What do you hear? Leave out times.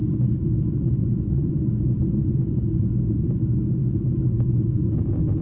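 Steady low cabin rumble inside a Boeing 777-200ER airliner in flight: engine and airflow noise, unchanging in pitch and level.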